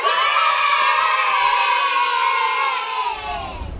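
A crowd of children cheering and shouting together in one long cheer that starts suddenly and fades away near the end.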